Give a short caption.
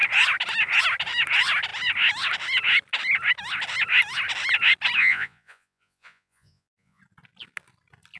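Bush quail calls played from a portable speaker as a lure.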